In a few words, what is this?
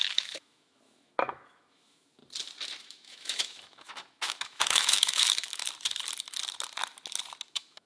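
parchment paper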